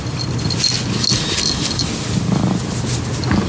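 Tabby cat purring steadily, with a few light metallic jingles between about a half and one and a half seconds in.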